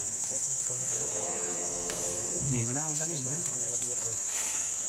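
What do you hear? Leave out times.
Forest insects droning steadily and high-pitched, a continuous chorus.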